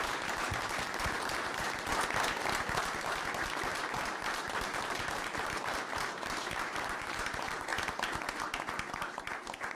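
Audience applause: many people clapping at once, loud and dense, dying away near the end.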